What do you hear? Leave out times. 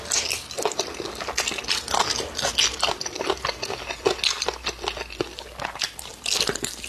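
A person chewing and biting braised pork right at a clip-on microphone: a dense, irregular run of wet smacks and clicks from lips, teeth and meat.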